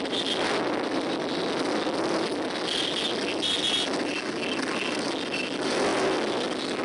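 A procession of cruiser motorcycles riding slowly past in a close column, their engines running loud and steady.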